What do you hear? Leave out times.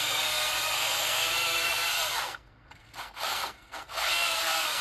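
Ego CSX5000 56-volt electric chainsaw with a 20-inch bar cutting through a big log, its motor whine wavering up and down in pitch as the load changes.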